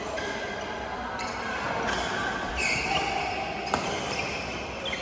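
Badminton play: sneakers squeaking briefly on the court floor several times, and one sharp crack of a racket hitting the shuttlecock about four seconds in.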